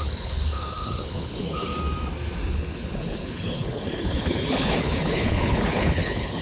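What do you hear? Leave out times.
Construction machinery running.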